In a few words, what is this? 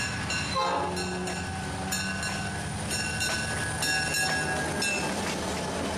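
train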